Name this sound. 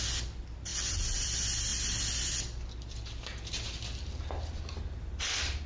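aerosol spray can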